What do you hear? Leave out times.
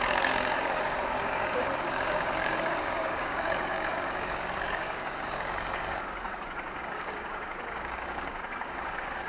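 Tractor engine running.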